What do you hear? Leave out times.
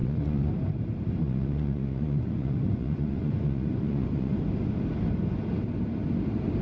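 Boeing 737-800 landing, heard from inside the passenger cabin.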